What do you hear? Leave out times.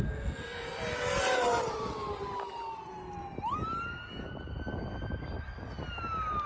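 Traxxas E-Revo 2.0 RC truck's brushless motor and drivetrain whining on a 6S LiPo. The pitch glides slowly down.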